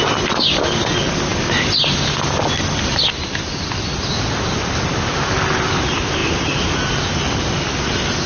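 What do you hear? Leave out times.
Forest birds chirping.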